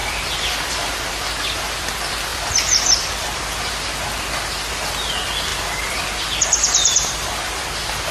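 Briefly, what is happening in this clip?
Steady hiss of falling rain.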